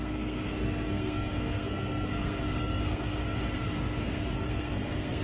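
Tractor engine and cab running steadily, heard from inside the cab while drilling: a constant low drone with a faint steady whine above it.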